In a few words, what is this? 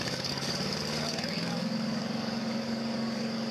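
wood chipper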